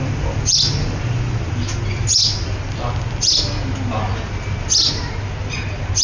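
A small bird chirping: five short, high single chirps, repeated about every second and a half, over a steady low background hum.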